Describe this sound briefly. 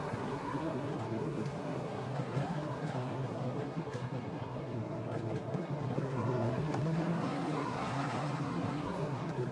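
Roller coaster train running along its track, heard from a rider's seat: a loud, steady rumble of the wheels on the rails.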